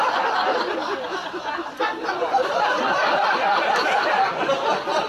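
Audience laughing in response to a joke, loud at first, easing off, then picking up again about two seconds in.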